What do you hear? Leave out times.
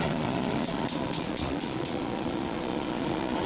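Steady motor hum with a fixed low tone in a kitchen.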